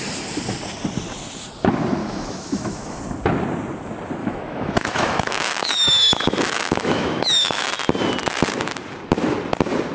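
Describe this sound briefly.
Pyro Factory 'Troublemaker' firework cake firing after its fuse hisses: a rapid string of shots and loud salute bangs with crackle, and four whistles that fall in pitch.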